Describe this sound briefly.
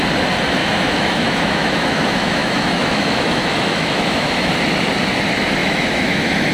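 Steady rushing of muddy floodwater pouring over a concrete river weir, an even roar with no change in loudness.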